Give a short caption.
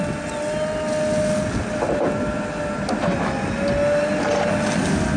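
JCB 3DX backhoe loader's diesel engine running under working load, with a steady high whine that breaks off and comes back as the arm and bucket are swung.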